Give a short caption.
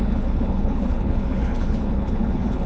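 Steady low hum of a running car heard inside its cabin while parked, with a few faint chewing clicks.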